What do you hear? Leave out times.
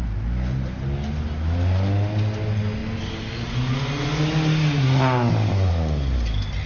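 Car engine revving hard and easing off over and over, its pitch climbing and dropping several times as it is driven around a tight cone course.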